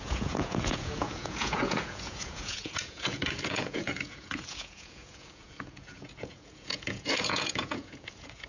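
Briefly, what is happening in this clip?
Handling noise from taking apart a soldering station's base: irregular clicks, taps and scrapes of small metal terminals and wiring being worked loose by hand.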